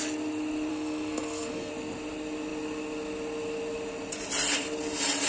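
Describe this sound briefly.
Wood lathe running with a steady motor hum while a turning tool is worked against the spinning wood in repeated passes, each a burst of hiss. The first passes are longer.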